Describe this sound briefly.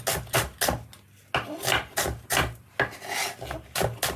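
Knife chopping onion on a cutting board.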